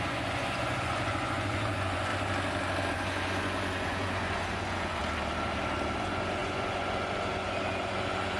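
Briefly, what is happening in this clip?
Diesel farm tractor engines idling steadily at low revs.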